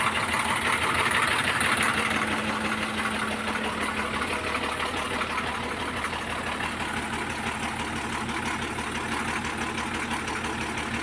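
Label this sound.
diesel engine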